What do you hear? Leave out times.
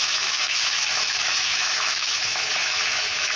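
Sliced onions, green chillies and curry leaves sizzling as they go into hot oil in a kadai: a steady frying hiss that slowly dies down.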